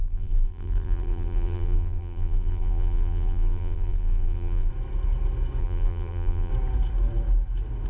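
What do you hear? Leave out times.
Honda Pioneer 700-4 side-by-side driving along a dirt trail, its single-cylinder engine running with a pitch that rises and falls with speed. A heavy low rumble runs underneath, with scattered short clatters from bumps.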